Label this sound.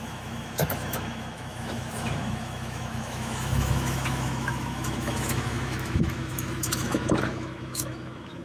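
car engine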